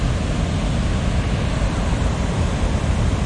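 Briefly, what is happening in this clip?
Steady rushing of river floodwater spilling over the crest of a hydroelectric dam at near-peak flood flow.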